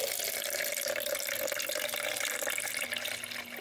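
Water poured in a thin stream into a clear plastic cup, a steady trickling splash that thins out near the end. It is the excess soaking water being drained off rockwool cubes.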